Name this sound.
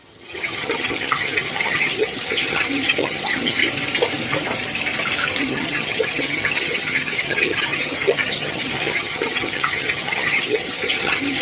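water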